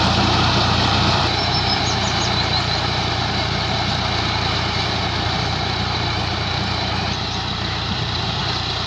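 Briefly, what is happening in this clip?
Ghazi 480 tractor's diesel engine running steadily under load as it drives a heavy rotavator through the soil, slowly fading as the tractor moves away.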